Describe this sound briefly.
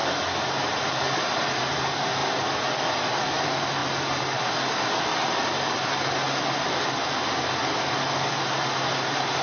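KiHa 189 diesel railcar standing with its engines idling: a steady mechanical drone with a low hum that fades in and out.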